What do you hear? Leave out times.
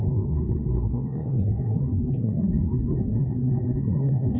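Steady low rumble of a moving car heard from inside the cabin: engine and tyre noise on the road.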